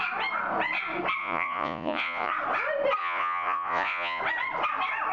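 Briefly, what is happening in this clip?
A litter of four-week-old Soft Coated Wheaten Terrier puppies howling and yipping together, many high voices rising and falling over one another without a break.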